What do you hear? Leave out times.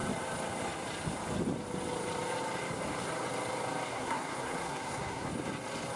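Eurocopter EC135 helicopter's twin turbines and rotors at take-off power, a loud steady whine with several held tones over the rotor noise.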